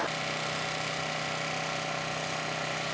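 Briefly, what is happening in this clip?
Truck engine idling steadily.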